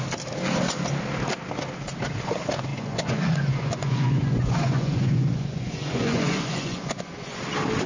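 A Toyota 4K four-cylinder petrol engine running, its sound swelling and easing every second or two, with scattered clicks and knocks over it.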